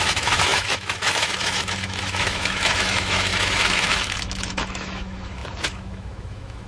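Clear plastic bag crinkling as a microfiber towel is pulled out of it by hand, a dense rustle that dies down after about five seconds.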